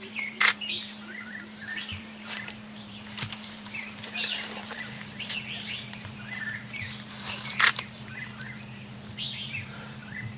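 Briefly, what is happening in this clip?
Wild birds chirping and calling in many short, scattered notes, over a steady low hum.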